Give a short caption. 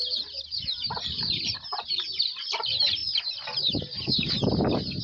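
A flock of chicks peeping constantly in high, dense chirps, with hens clucking among them.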